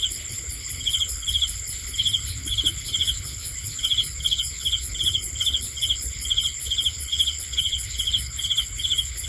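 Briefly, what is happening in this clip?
Night insects.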